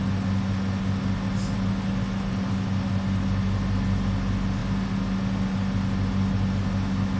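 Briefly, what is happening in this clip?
Steady low hum of a running motor or electrical appliance, unchanging throughout, over a faint hiss.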